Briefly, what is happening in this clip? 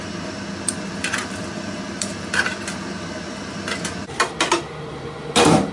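Kitchen work: water splashing and running at times, with scattered clinks and knocks of utensils and dishes.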